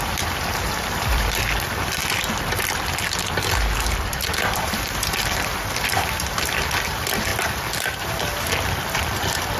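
River snails frying in a wok over a wood fire: a steady sizzle with many irregular sharp crackles and pops.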